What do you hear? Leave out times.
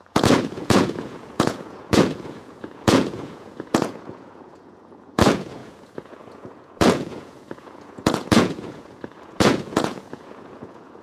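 A Memory Fireworks Dakota Northern 200-gram consumer firework cake firing shot after shot.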